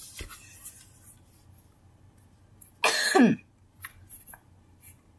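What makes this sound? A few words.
cough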